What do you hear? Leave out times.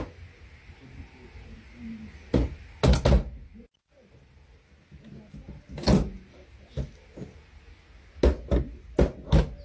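Sharp plastic knocks and clacks as a paper dragon puppet bumps against the top of a capsule coffee machine. They come in quick groups.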